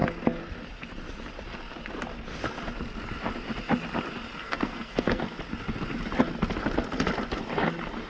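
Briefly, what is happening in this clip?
Mountain bike riding down a dry, stony dirt singletrack: tyres crunching and rolling over loose dirt and rocks, with the bike rattling and clacking over bumps. Sharp knocks now and then.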